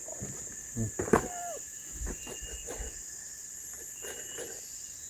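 A steady, high insect chorus, with a few handling knocks from a plastic kitchen scale as it is set down on a plastic box. The sharpest knock comes about a second in, followed by a brief squeak.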